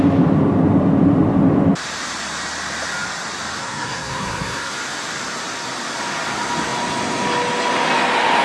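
Shanghai Maglev train: a low rumbling hum beside the train that cuts off about one and a half seconds in, then a steady rushing noise with a faint high hum that grows louder toward the end as the maglev passes on its elevated guideway.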